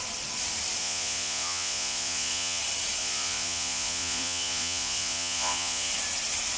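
Masala sizzling gently in oil in a kadhai, a steady hiss. The masala is cooking down and the oil has begun to separate from it. A faint click about five and a half seconds in.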